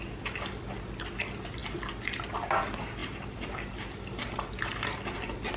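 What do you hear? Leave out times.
Close-miked eating sounds: chewing and small wet mouth noises, with scattered light clicks and taps throughout.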